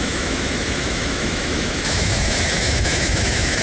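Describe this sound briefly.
Water rushing steadily down a small river cascade that is partly buried under snow and ice.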